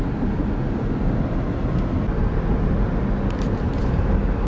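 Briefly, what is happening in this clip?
Steady road and engine noise heard from inside a moving car's cabin, a low rumble without change.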